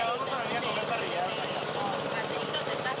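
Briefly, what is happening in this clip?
A small boat's motor running steadily under way, with indistinct voices over it.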